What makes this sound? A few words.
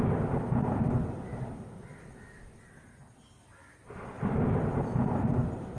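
thunder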